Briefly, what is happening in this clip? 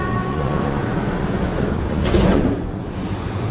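Interior of a rubber-tyred Montreal Metro Azur car: the last notes of the door-closing chime ring out.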